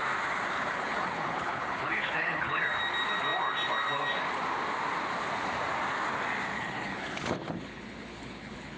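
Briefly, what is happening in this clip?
Light-rail train running, heard from inside the car.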